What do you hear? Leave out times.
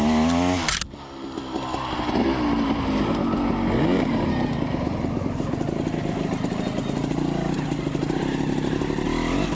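KTM dirt bike's engine running and revving up and down as the bike is ridden.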